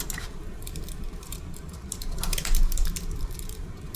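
Typing on a computer keyboard: a run of quick key clicks, loudest about two and a half to three seconds in, over a low steady hum.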